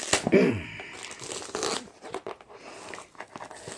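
Plastic wrapping on a small boxed diamond painting kit crinkling as it is handled and turned, in many irregular crackles. A brief vocal sound about half a second in.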